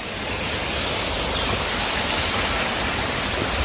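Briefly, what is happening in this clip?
Steady rushing hiss of falling water from a waterfall.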